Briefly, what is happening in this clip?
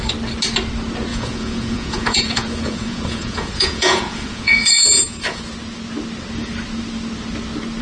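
Sharp metallic clicks and clinks of a wrench on the starter motor's lower hex nut.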